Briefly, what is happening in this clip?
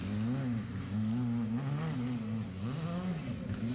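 Skoda Fabia R5 rally car's turbocharged four-cylinder engine driven hard round a tight roundabout, revving up and down in short bursts of throttle, its pitch rising and falling several times.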